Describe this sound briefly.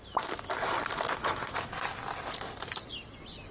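A clear plastic polybag of Mega Construx pieces crinkling and rustling as it is handled and snipped open with scissors.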